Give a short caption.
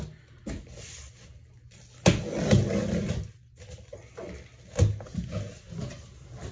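Large cardboard shipping box being handled and pulled open.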